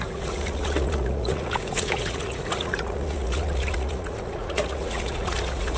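Hobie Adventure Island sailing kayak under way through chop: water rushing and slapping along the hull with spattering spray, over a steady low wind rumble on the microphone.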